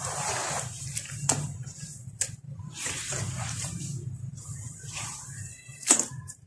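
Hands sloshing and swishing through a tub of watery sand-cement slurry in several strokes, with sharp splashes; the loudest splash comes about six seconds in.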